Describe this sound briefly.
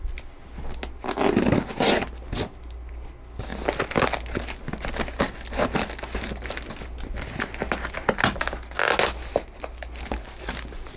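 Clear plastic stretch wrap being torn and peeled off a cardboard shipping box, crinkling in irregular bursts.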